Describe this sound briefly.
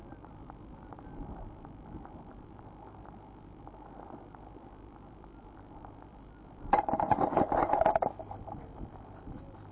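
Blue tit nestlings begging.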